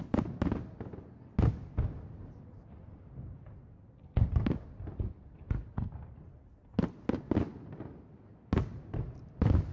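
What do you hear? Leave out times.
Aerial fireworks display: shells bursting in sharp bangs, coming in irregular volleys with short lulls between them.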